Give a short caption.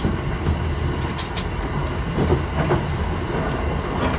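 Running sound of a JR East E129 series electric train heard inside the car: a steady rumble of wheels and running gear on the rails, with scattered clicks from the track.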